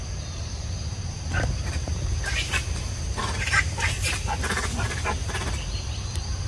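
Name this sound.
monkey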